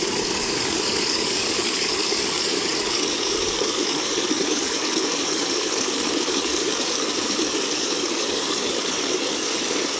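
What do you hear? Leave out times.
Tap water running from an outdoor spigot into a black solar shower bag, a steady loud rush as the bag fills.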